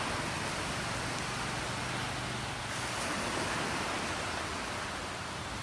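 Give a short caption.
Sea surf: small waves breaking and washing up a sandy beach, a steady noise without pause.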